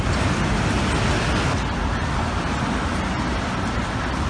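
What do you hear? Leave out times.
Steady city street traffic noise.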